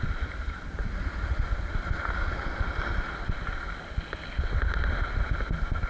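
Skiing downhill: wind rushing over the microphone and skis running over hard snow, with irregular small knocks and clicks throughout.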